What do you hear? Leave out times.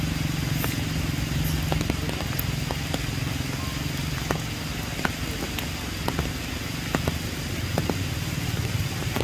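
Rain in the tree canopy.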